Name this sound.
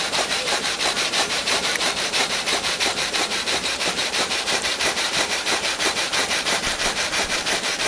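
saw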